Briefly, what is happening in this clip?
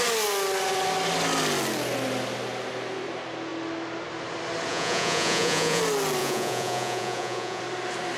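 Race cars passing one after another at full speed along a long straight, about ten in all, each engine note dropping sharply in pitch as it goes by.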